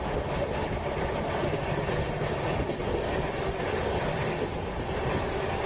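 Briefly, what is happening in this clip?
Passenger train coach running at speed, its wheels rumbling on the rails with a clickety-clack, heard loud at the open coach door.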